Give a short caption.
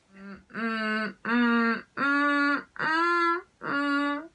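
A woman's creaky hums, vocal fry behind a closed-mouth hum, sung as a vocal exercise up and down a minor pentatonic scale.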